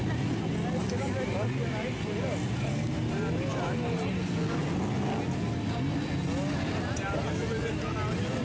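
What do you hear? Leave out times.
Several stock-car engines revving hard together, their pitch rising and falling again and again as the cars accelerate and lift off.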